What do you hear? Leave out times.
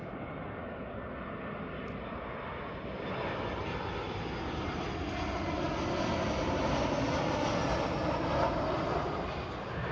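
Jet airliners on final approach passing low overhead: a steady rushing engine noise with slowly rising and falling tones.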